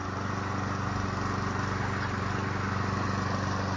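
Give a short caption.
Briggs & Stratton four-stroke single-cylinder engine on a push lawn mower, pull-started and catching on the first pull.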